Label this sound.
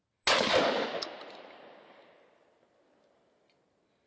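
shotgun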